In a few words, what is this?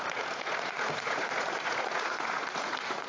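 applause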